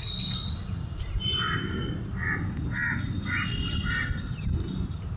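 A crow cawing five times in a row, evenly spaced, over a steady low rumble. A single dull thump comes near the end.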